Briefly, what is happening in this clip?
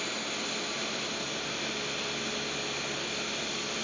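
Airbus A320neo airliner running steadily: a constant jet hum with two steady tones over a wide hiss, holding level throughout.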